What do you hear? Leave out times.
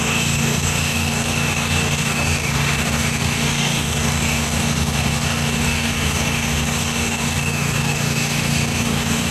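Gas-engine pressure washer running steadily, with the hiss of the high-pressure spray from the wand on house siding.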